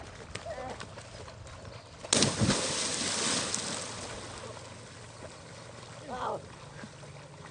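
A person jumping from the bank into a lake: one loud splash about two seconds in, then water churning and settling over the next second or so.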